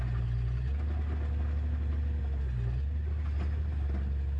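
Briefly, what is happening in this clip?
Kubota compact excavator's diesel engine running steadily, heard from inside the cab as the machine digs and swings rubble. Its note sags briefly a few times under hydraulic load, with a few faint knocks.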